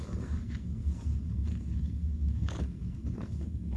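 Chard leaves rustling and crackling in a few short bursts as they are pushed aside, the strongest near the middle, over a steady low rumble of handling noise on a phone's microphone.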